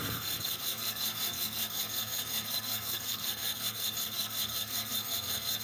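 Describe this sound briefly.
Machine-shop equipment running on an engine block.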